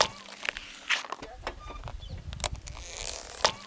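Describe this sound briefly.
A plastic bubble-wand tube filled with bubble solution cracking under a car tyre.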